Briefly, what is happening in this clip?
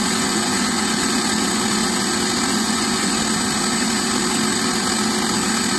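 Ridgid wet/dry shop vacuum running steadily, its hose sucking loose debris out of the inside of an AC condenser unit.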